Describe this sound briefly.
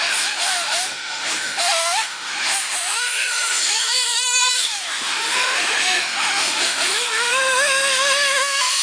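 Several 1/8-scale nitro RC buggy engines racing together, each one a high-pitched whine that rises and falls over the others as the cars throttle up on the straights and back off into the corners.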